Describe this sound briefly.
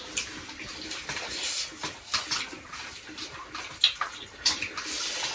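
Scattered clinks and knocks of dishes and utensils, with brief splashes of water.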